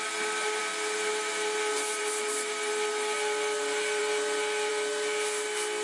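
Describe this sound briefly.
Homemade CNC router milling a pine board.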